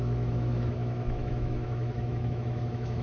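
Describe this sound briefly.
Vintage Toastmaster 5301-1 electric fan running with a steady motor hum. The owner says it is a little gummed up from sitting unused and needs oil.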